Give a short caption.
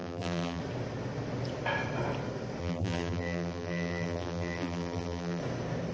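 Kitchen handling sounds as liquid custard mixture is strained through a stainless-steel sieve into a metal pan.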